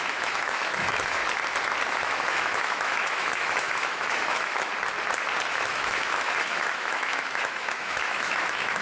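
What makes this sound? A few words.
audience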